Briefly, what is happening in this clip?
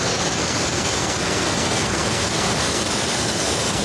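Water pouring over a concrete drop in a canal and churning into foaming whitewater.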